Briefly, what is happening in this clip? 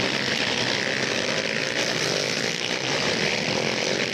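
A pack of supermoto motorcycles racing. Their engines are revving up and down together, many overlapping, as the riders accelerate, shift and brake through the corners.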